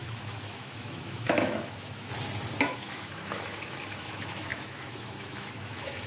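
Raw bone-in chicken sizzling in hot oil with onions in a karahi, a steady frying hiss, while a wooden spoon stirs it and knocks against the pan a few times.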